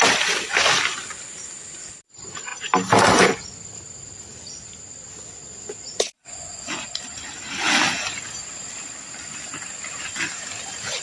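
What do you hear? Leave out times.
Dry bamboo stems and dead brush cracking and snapping as they are pulled out, broken and thrown aside.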